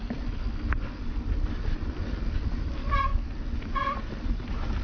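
Mountain bike rolling down a dusty dirt trail: a steady low rumble of tyres and wind on the microphone with a few rattling clicks. Two short high tones sound a little past the middle, about a second apart.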